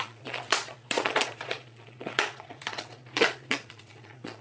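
A clear plastic tackle box being pulled out of a fabric tackle bag's pocket and handled: an irregular run of plastic clicks and knocks, with rustling of the bag.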